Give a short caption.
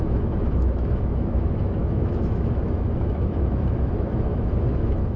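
Steady low rumble of a lorry cab at motorway speed: the diesel engine and the tyres on the road, heard from inside the cab.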